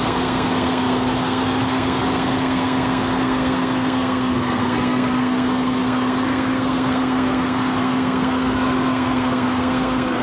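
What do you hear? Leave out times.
Heavy-haul transporter's engine running steadily at a constant speed.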